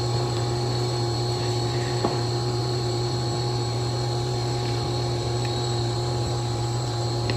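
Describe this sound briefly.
A steady electrical hum, with several pitches held together, from a small motor-driven appliance.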